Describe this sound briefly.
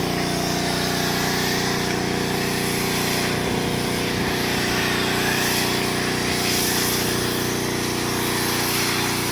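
Small petrol engine of a pressure washer running steadily, with the hiss of water and foam spraying from a foam cannon.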